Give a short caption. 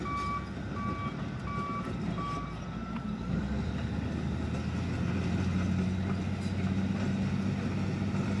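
Large crawler bulldozer.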